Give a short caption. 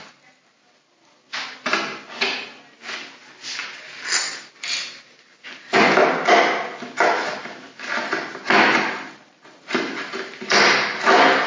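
Small nails being pulled out of an old wooden seat frame with pincers and a claw hammer: irregular short scrapes, creaks and clicks of metal tool on wood and nail.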